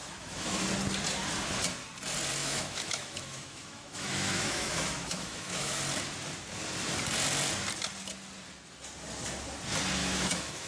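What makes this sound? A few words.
sewing machine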